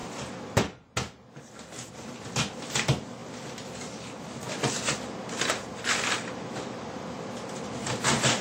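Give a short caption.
Gypsum drywall being cut and broken out of a wall by hand.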